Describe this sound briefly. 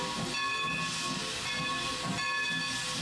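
Steam locomotive No. 40, a Baldwin 2-6-2, drifting in at low speed with its exhaust beating and its open cylinder cocks hissing. The hiss grows louder as it nears, over a steady high ringing tone.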